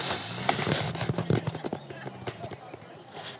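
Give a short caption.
Handling noise from a camcorder being moved and settled.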